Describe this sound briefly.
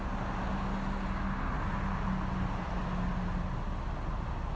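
Steady noise of a car idling, heard from inside the cabin, with road traffic outside.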